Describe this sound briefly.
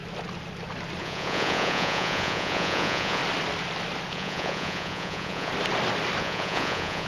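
Water rushing and churning in a canal lock chamber around a narrowboat, with the boat's engine running steadily underneath.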